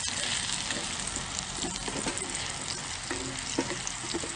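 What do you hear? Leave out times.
Eggs and sausages sizzling in a cast-iron skillet over a wood-burning camp stove, with a wooden spatula scraping and stirring the eggs in the pan.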